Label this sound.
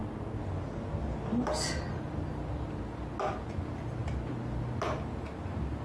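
squeeze bottle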